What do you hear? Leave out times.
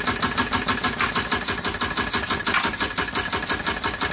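Retrol SE-02 model steam engine running with a rapid, even mechanical beat while it drives a mini water pump.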